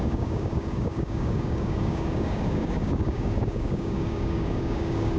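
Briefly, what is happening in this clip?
Wind rushing over an action camera mounted on the roof of a minibus that is being carried on a moving car transporter truck, mixed with the truck's steady engine and tyre noise.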